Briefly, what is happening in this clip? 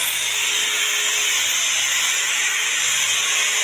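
Handheld electric rotary polisher with a round pad, running at speed and scrubbing upholstery fabric on a sofa cushion: a steady motor whine.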